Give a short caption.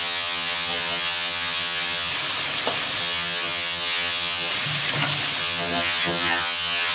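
Chopped onion, tomato and ginger-garlic sautéing in oil in a kadai, sizzling steadily, while a perforated steel ladle stirs them and scrapes against the pan.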